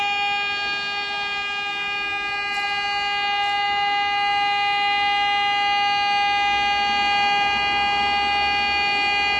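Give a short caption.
Civil air-defence siren sounding one long steady tone at a fixed pitch, swelling and fading slightly in loudness, over the low noise of street traffic. It is the annual September 18 air-raid siren sounded across Chinese cities in memory of the 1931 Mukden Incident.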